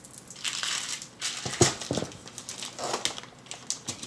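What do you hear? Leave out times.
Packaging crinkling and rustling as it is handled and unwrapped, broken by irregular sharp snaps and clicks.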